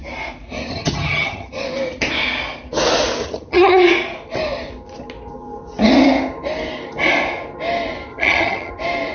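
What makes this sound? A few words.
breathing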